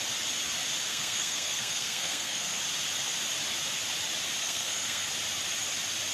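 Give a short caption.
Steady rush of a waterfall and flowing river water.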